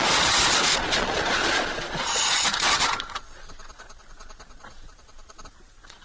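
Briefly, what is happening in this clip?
Car crash picked up by the dash camera.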